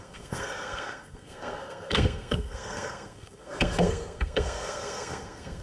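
A man breathing hard, in repeated breaths about a second apart, after a set of heavy dumbbell shoulder presses. Two loud thuds come through it, about two seconds apart.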